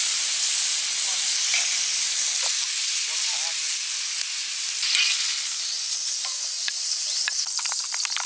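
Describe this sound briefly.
Thin slices of beef brisket sizzling on a hot iron griddle over a wood fire. The sizzle starts suddenly and holds steady.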